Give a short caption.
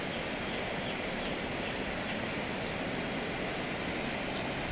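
A rabbit being skinned with a blade: a few light, sharp clicks and ticks of the blade working against skin and fur.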